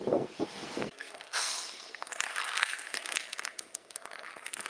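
About a second of wind rumbling on the microphone, which stops abruptly at a cut. Then a brief hiss and dense crackling and rustling handling noise close to the microphone.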